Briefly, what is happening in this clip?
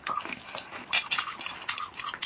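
Close-up chewing and biting of crunchy fried duck in sweet soy sauce, with irregular crunches and wet mouth smacks.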